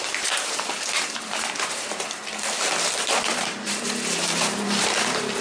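Plastic grocery packaging crinkling and rustling in the hands, an irregular crackle of wrappers being handled and set down.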